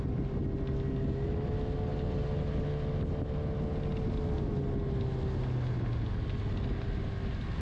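Boat motor running under way, with wind buffeting the microphone; a steady engine whine drifts up slightly and then fades out about seven seconds in.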